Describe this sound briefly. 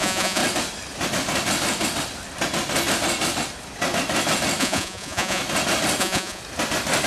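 Loaded coal hopper cars of a freight train rolling past, their steel wheels clattering loudly over the track.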